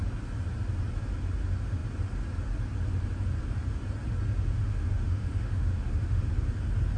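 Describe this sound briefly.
Car cabin noise while driving on a paved road: a steady low rumble of engine and tyres.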